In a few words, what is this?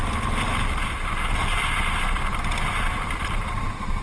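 motorcycle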